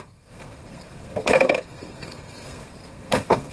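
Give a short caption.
Wooden lawn chair parts knocking and being set down on a sawhorse work table: a handful of separate hollow wooden knocks and thumps.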